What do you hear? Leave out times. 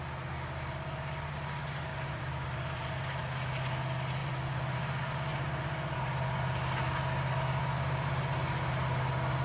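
CN diesel freight locomotives approaching, their engine drone growing steadily louder.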